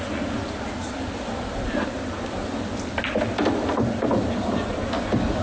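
A pool shot: a run of short, sharp clicks of the cue tip on the cue ball and of balls striking each other, a little past halfway through, over a steady low hall background.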